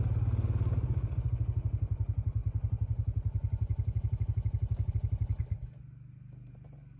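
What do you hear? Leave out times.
ATV engine running steadily while under way.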